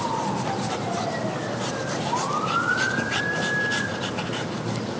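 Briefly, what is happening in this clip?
Boston terrier panting and licking a rubber exercise ball, with many small wet clicks of tongue on rubber.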